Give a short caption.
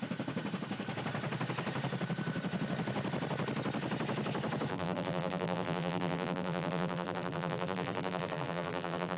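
Boeing CH-47F Chinook tandem-rotor helicopter flying close by, its rotor blades beating in a rapid, even chop.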